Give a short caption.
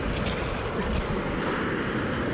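Whitewater rapids rushing and churning around an inflatable kayak, with paddle blades splashing into the water.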